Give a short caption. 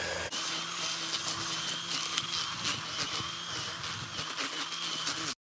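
A power tool's motor running steadily while clearing brush, with a steady whine over a low hum.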